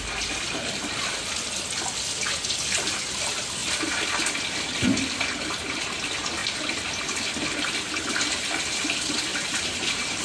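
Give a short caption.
Water running steadily.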